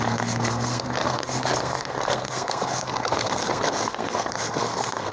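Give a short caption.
Dense, irregular crackling and rustling from a phone carried by someone walking, its microphone rubbing against hand or clothing.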